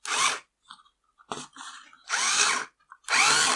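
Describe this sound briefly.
Small DC motor of an Einhell Bavaria BAS 3,6 cordless screwdriver, run from test clips, spinning up and winding down in several short bursts as its forward/reverse buttons are pressed; the pitch of each burst rises and falls. The freshly resoldered buttons now switch the motor on.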